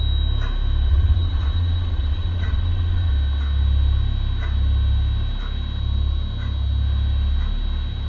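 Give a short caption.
A steady low electrical hum that swells and dips unevenly.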